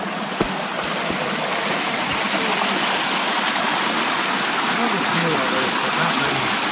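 Steady rush of running water from a rocky creek.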